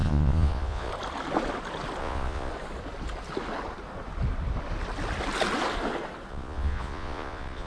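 Wind on the microphone over shallow estuary water lapping at the shoreline, with a couple of brief louder rushes of water.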